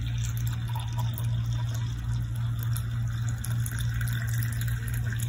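Tea being poured into a glass mug, over a steady low hum.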